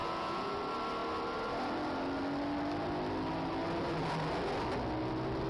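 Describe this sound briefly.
Motorboat engine running at speed, its pitch rising a few times, over a steady rush of noise.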